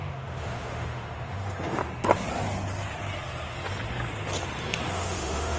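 Jeep Cherokee XJ engine running steadily at low speed as the Jeep crawls over river rocks, with a few short knocks, the sharpest about two seconds in.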